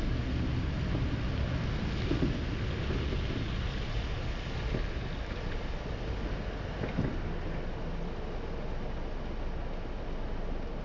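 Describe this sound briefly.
Car cabin noise while driving on a wet street: a steady low engine and road rumble with the hiss of tyres on wet pavement.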